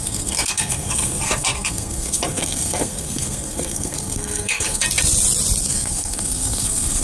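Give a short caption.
Skewers of lamb chenjeh kebab with lamb-tail fat sizzling over glowing charcoal: a steady, high hiss.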